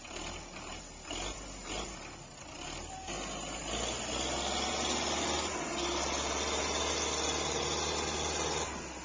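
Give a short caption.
Diesel tractor engine running.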